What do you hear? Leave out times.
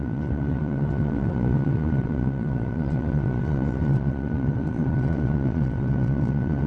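Boeing 737-900ER's CFM56-7B turbofan engines at takeoff thrust, heard inside the cabin: a steady, loud rumble with a high, even fan whine through the takeoff roll and into the climb.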